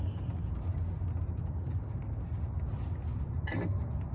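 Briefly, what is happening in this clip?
Scattered light clicks and knocks of a new 9003 halogen bulb and its plastic fittings being handled and seated in the back of a Honda CR-V headlight housing, a few sharper clicks among them, over a steady low hum.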